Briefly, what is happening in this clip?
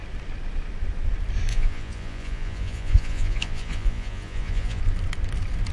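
Bicycle riding through snow and slush: a steady low rumble of wind on the microphone under tyre and frame noise with many scattered clicks.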